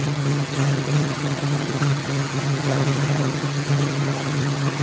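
Steady low drone of a ship's machinery, a constant hum with a faint even rush over it.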